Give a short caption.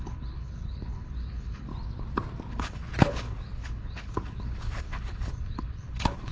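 Tennis rally: a few sharp pops of rackets striking the ball.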